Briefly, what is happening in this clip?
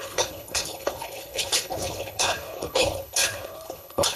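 A metal ladle scraping and clanking against a steel wok in irregular strokes while stirring whole garlic cloves, shallots and red chillies as they dry-roast, the wok ringing after the sharper strikes.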